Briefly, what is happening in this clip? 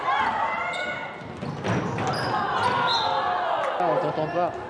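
A basketball game in an echoing sports hall: the ball bouncing on the wooden court while players, coaches and spectators shout.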